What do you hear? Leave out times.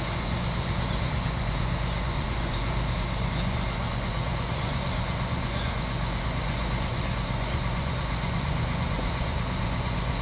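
The Pyronaut fireboat's engine running steadily while underway, a low, even drone.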